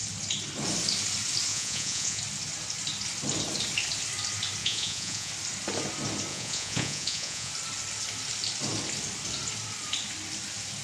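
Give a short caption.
Food frying in hot oil in a wok: a steady sizzle with scattered pops and a few short knocks.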